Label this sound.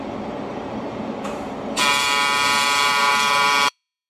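TIG welder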